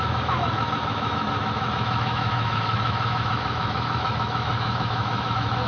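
An engine running steadily at idle, an even low hum.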